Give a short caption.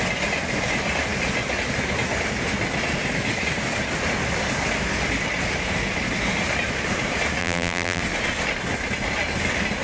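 Freight train of tank wagons and open wagons rolling past close by: a steady noise of wagon wheels running on the rails.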